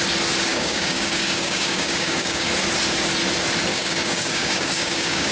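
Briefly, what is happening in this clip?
Automatic cartoning machine with a bottle turntable running continuously: a steady hiss with a constant hum beneath it and faint, irregular clicking from its mechanisms.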